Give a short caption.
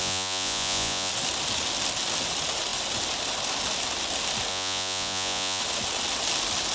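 Heavy rain falling on a car's roof and windshield, heard from inside the cabin as a steady, loud hiss.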